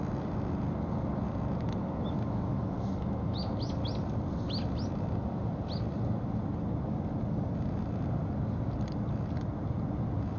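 A steady low outdoor rumble, with a small bird giving about six short, falling chirps in quick succession a few seconds in.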